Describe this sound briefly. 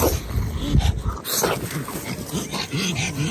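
Pugs making many short grunts and growls as they play in the grass.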